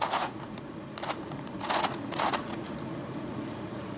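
Plastic layers of a Crazy Radiolarian twisty puzzle clicking and clacking as its faces are turned by hand, in about five short bursts, the loudest two in the middle.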